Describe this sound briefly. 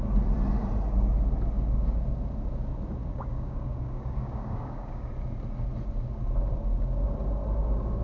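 Low engine and tyre rumble heard inside a car's cabin as it moves off in city traffic and drives along.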